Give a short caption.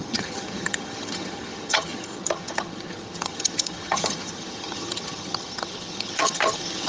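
Irregular sharp clicks and clinks of small hard craft tools being handled: paintbrushes, pliers and little glass enamel-paint bottles picked up, opened and set down on a tabletop.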